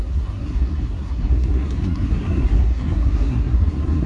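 Steady low rumble of a passenger train rolling along, heard from inside the car.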